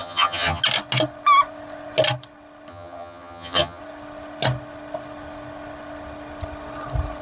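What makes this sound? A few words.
tabletop handling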